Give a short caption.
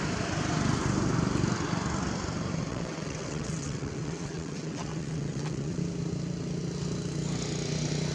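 A small engine running steadily.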